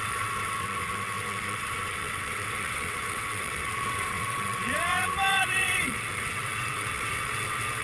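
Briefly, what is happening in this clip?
Sled sliding fast over a packed-snow trail: a steady rumbling scrape of the sled on snow throughout.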